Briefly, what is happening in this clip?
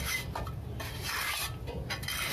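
Metal trowel scraping and smoothing wet cement mortar to patch the gap around a pipe through a wall.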